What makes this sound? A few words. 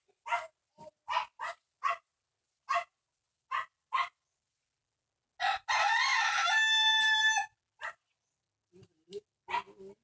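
rooster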